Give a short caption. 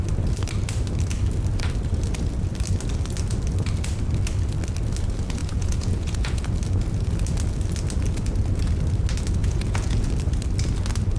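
Wood fire burning: irregular crackles and pops, a few louder than the rest, over a steady low rumble of the flames.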